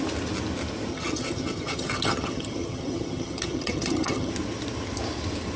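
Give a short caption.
Saucepan of water at a boil, bubbling steadily, with a few sharp clicks and splashes as hearts-of-palm noodles are tipped in from their package.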